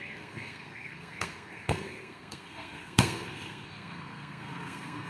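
A volleyball being hit and bouncing off a wall: a few sharp thuds, the loudest about three seconds in. Over the first two seconds a high warbling chirp repeats about three times a second in the background.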